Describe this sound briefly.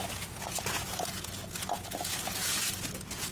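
Tissue paper crinkling and rustling in irregular bursts as a dog noses through it, with a scatter of short light clicks.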